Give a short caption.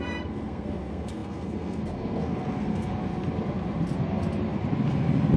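Cummins ISL9 inline-six diesel engine of a NABI 40-SFW transit bus running steadily.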